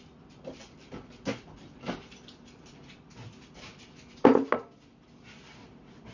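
Kitchen clatter: a few light knocks and clinks of dishes and utensils, then a louder double knock about four seconds in as a ceramic bowl is set down on the counter.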